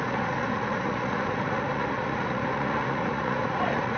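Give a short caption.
Handheld gas torch burning steadily, an even hissing rush of flame as glass rods are heated in it.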